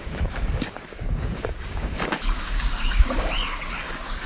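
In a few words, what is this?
birds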